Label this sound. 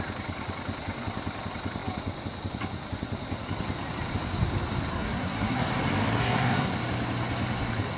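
bus engine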